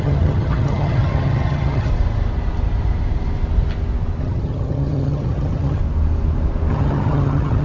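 Heavy diesel logging-truck engine idling steadily with a deep rumble, with a short louder knock about seven and a half seconds in.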